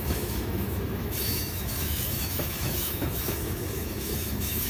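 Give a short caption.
Loaded woodchip hopper cars of a Norfolk Southern freight train rolling past on curving track as the train climbs a grade: a steady low rumble of steel wheels on rail.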